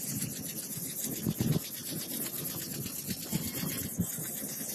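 Gloved hands handling and rubbing a steel knife blade against a wooden board: irregular scuffing, with two sharp knocks close together about one and a half seconds in.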